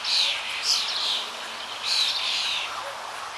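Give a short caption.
Many small birds chirping, with quick short calls coming thick and fast over a steady background hiss.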